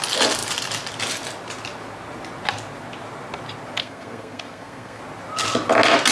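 Clear plastic packaging bag crinkling as a small plastic hot-shoe stand is unwrapped and handled. A single sharp click comes about two and a half seconds in, with a few faint ticks after it, and the plastic rustles louder again near the end.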